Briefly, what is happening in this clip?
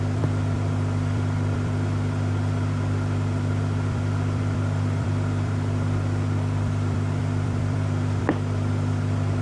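Steady low electrical hum, with two sharp clicks.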